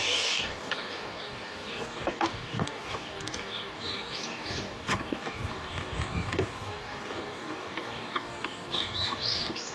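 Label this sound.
birds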